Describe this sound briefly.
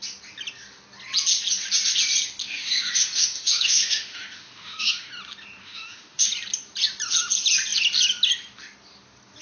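Budgerigars chirping and chattering in repeated bursts.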